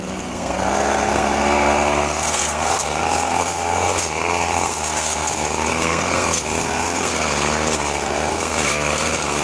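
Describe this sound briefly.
Backpack brush cutter's small petrol engine driving its blade through undergrowth.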